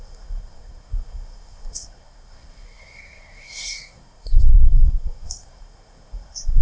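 Computer mouse clicks, about four short ones spread through, as the middle mouse button is used to orbit the view. A dull low thud about two-thirds of the way in is the loudest sound, with a smaller one near the end.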